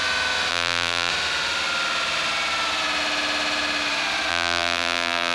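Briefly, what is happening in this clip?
3D-printed 170 mm electric ducted fan, driven by a 7070 motor on 22.2 volts, running at high speed with a whine of several tones.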